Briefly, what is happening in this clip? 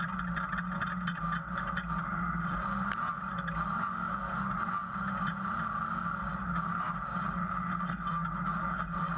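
Off-road race vehicle's engine running hard at a steady pitch, heard from inside the cab.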